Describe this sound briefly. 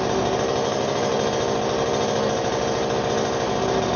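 Yamaha TZM 150's single-cylinder two-stroke engine running steadily at idle, its pitch wavering slightly, on its first start after ten years standing unused.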